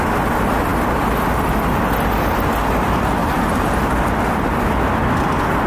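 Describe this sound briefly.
Steady noise of distant road traffic, an even wash of sound with no single vehicle standing out.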